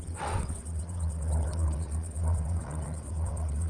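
A chorus of insects chirring, high and fast-pulsing without a break, over a low steady hum.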